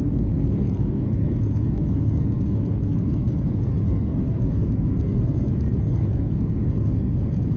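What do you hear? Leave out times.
Cabin noise of a Boeing 737-800 on its takeoff roll, heard from a window seat over the wing: its CFM56-7B turbofans at takeoff power and a steady, loud low rumble as the airliner speeds down the runway.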